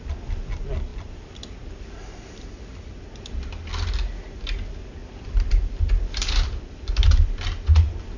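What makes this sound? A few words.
computer keyboard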